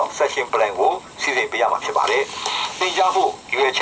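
Speech: a voice reading out a slide lecture, played back through a laptop's small speaker and picked up by the camera.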